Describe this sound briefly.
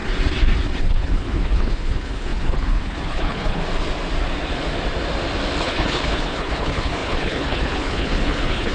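Pilatus PC-12's Pratt & Whitney Canada PT6A-67B turboprop engine running steadily as the aircraft taxis and turns onto the runway, a loud, continuous turbine-and-propeller noise.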